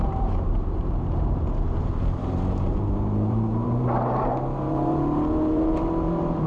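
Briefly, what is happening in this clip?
Car engine pulling on a country road with steady road noise.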